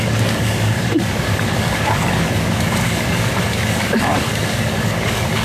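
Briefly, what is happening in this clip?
Siberian huskies splashing and running through shallow flood water over a steady low rumble.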